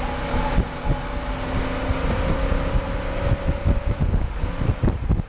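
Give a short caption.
Inside the cockpit of a Mad Bomber class stock car at racing speed: the engine runs under load.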